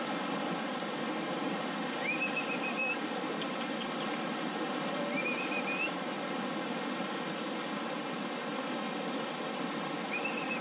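Fast-flowing river water rushing steadily. Three short, high whistles, each rising and then holding, sound over it: two in the first half and one near the end.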